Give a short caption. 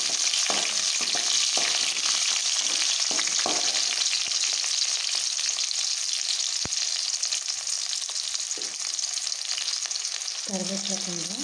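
Shallots and green chillies sizzling in hot groundnut oil in a metal kadai, the tempering for a kuzhambu, with a steady frying hiss. A slotted metal spoon scrapes and clicks against the pan again and again as they are stirred.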